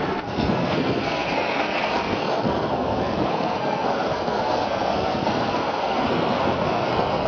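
Loud, steady wind noise buffeting the microphone, mixed with the rush of waves breaking and spraying against a sea wall.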